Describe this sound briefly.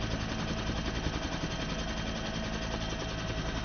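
Helicopter in flight heard from inside the cabin with the door open: a rapid, steady rotor beat under a constant turbine whine made of several steady tones, with rushing air.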